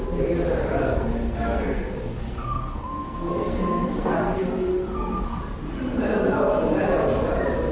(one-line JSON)
{"title": "Siauliai, Lithuania, in the museum of chocolate", "date": "2014-10-06 18:20:00", "description": "chocolate museum, main room", "latitude": "55.93", "longitude": "23.31", "altitude": "128", "timezone": "Europe/Vilnius"}